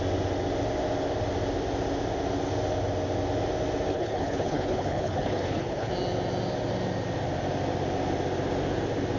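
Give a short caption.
Motor boat's engine running steadily at cruising speed, with the rush of the churning wake behind the stern.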